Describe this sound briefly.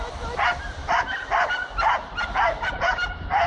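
Dogs barking and yipping over and over, in runs of short, high barks.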